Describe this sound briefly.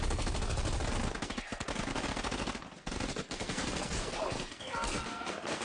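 Movie battle soundtrack: continuous automatic rifle and machine-gun fire.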